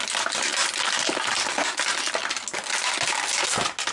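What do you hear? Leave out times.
Thin clear plastic toy packaging crinkling and crackling as it is squeezed and pulled apart by hand, with a dense run of small snaps and clicks.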